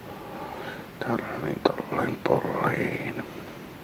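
A man's voice whispering, quiet and indistinct, for about two seconds in the middle, with a couple of sharp clicks among it.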